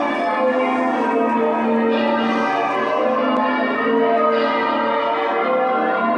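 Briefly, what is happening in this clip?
The church bells of York Minster rung in changes: bells struck one after another in a continuous run, their tones overlapping without a break.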